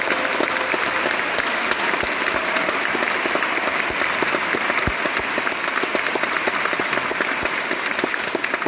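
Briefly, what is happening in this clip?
Audience applauding.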